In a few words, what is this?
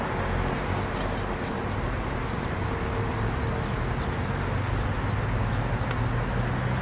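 siren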